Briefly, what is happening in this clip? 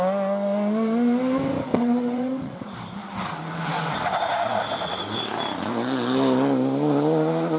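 Rally car engines at full throttle, revving up and dropping back repeatedly through hard gear changes as the cars pass one after another, with tyres squealing as a car slides through a bend.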